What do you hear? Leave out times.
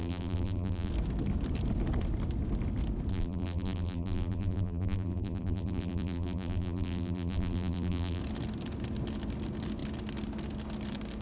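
Mazda RX-8 driving on a rain-soaked road, heard from inside the cabin: a steady rush of tyres on wet tarmac with the engine running underneath, and raindrops ticking sharply on the car.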